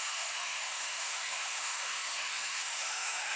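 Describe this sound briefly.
Angle grinder running, its disc grinding the edge of a bench planer's cutter blade, with a high hiss that grows louder in stretches.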